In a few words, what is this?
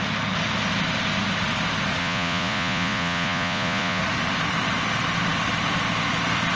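machinery engine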